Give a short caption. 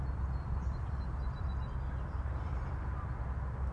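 Honeybees buzzing at a hive entrance as they fly in and out, over a steady low rumble.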